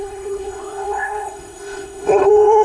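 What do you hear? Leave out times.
Alaskan Malamute howling.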